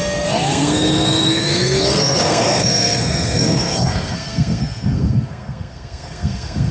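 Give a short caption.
RC model jet making a close, fast pass.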